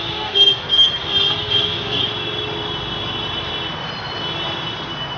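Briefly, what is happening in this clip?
Street traffic noise on a waterlogged road.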